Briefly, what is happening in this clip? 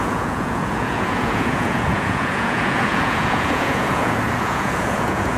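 Heavy road traffic passing close by: cars, pickups, a truck and small motorcycles, a steady rush of tyre noise with engine hum beneath.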